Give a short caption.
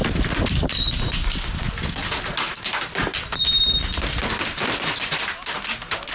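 Airsoft gunfire.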